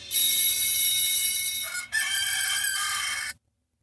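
A rooster crowing: one long crow in two parts, with a brief break about two seconds in, cut off sharply near the end.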